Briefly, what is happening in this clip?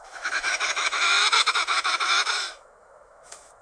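Emperor penguin calls played by Google's 3D augmented-reality penguin model.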